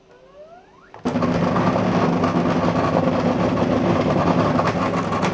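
JGAurora A7 3D printer's stepper motor feeding filament in its load routine: a short rising whine as it speeds up, then a loud, steady mechanical buzz for about four and a half seconds that cuts off suddenly.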